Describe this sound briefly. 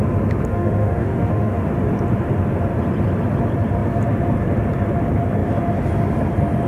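A long freight train running steadily: a continuous low rumble with faint, steady high tones over it.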